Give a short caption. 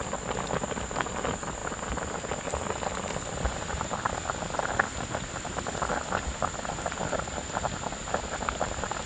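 Pork and chili simmering in sauce in a wok over a wood fire: a dense, steady bubbling and sizzling crackle.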